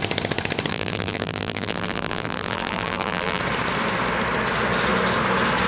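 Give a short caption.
A quiet outdoor background with a few short bird calls.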